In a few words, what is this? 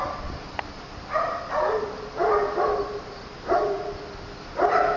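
dog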